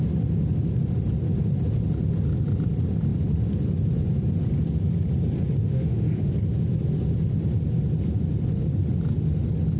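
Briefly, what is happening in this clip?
Jet airliner cabin noise heard from a window seat over the wing: a steady low rumble of the engines and airframe as the plane rolls along the ground.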